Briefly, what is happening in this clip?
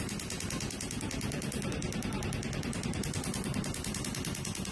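Carbon-peel laser firing a rapid, evenly spaced train of sharp snapping clicks as the handpiece passes over carbon-coated facial skin, over a low steady machine hum. Each snap is a laser pulse bursting the carbon layer on the skin.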